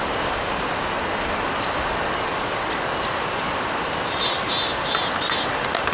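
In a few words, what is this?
forest ambience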